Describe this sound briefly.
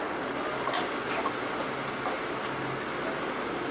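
Glass spice jars and a spoon clinking and tapping while spices are added to a cooking pot.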